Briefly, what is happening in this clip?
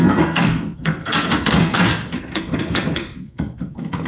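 Chrome- and zinc-plated Hurst shifter parts clicking and clacking against each other as they are handled and worked into place by hand, with a few sharper metallic clacks among irregular handling noise.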